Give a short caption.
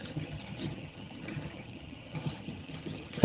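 Two Keeshonds play-wrestling on a tile floor: soft scuffling of fur and bodies with faint scattered clicks of claws on the tile.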